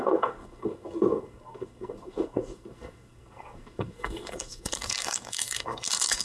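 A baseball card pack's wrapper being torn open and crinkled. The crackling starts about three and a half seconds in and gets louder toward the end.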